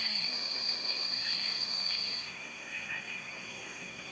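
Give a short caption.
A chorus of trilling insects.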